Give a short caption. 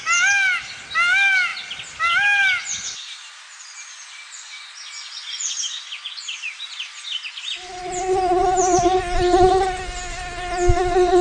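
Woodland birds calling.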